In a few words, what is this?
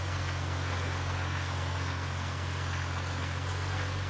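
car engine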